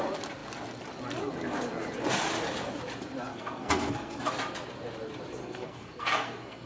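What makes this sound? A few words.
bowling pins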